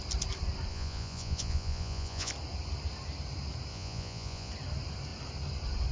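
Outdoor ambience: wind rumbling on the microphone under a steady, high insect drone, with a few faint clicks about half a second in and again about two and a half seconds in.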